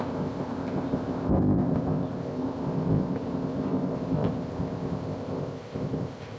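Thunder rolling and rumbling over heavy rain falling on a campervan. The rumble swells loudest about one and a half seconds in and eases off near the end.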